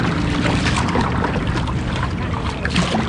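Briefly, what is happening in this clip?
Kayak paddle blades splashing in and out of the water, with the steady wash of water around a K1 racing kayak.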